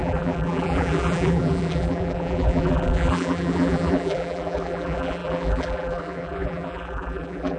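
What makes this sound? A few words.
traffic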